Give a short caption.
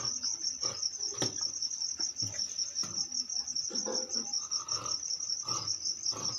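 A cricket chirping in a steady, pulsing high trill, with scattered short snips and rustles of tailor's shears cutting and handling heavy uniform cloth.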